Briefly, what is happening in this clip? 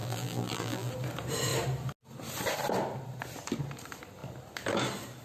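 Light knocks and clinks of kitchen things being handled on a stone counter.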